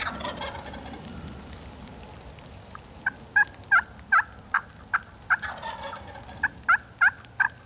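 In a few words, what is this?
turkey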